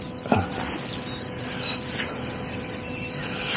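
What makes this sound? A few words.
birds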